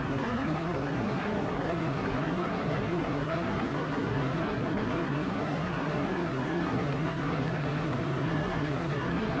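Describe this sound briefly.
Helicopter in flight heard from inside the cabin: a loud, steady drone of engine and rotor with a constant whine over it.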